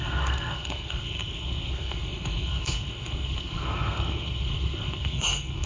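Small clicks of chain-nose pliers closing on thin wire, pressing sharp wire ends flat on a wire bird nest pendant: a light click about three seconds in and a sharper, louder one near the end, with faint handling in between.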